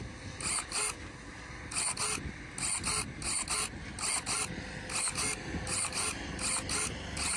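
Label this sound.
electric pruning shears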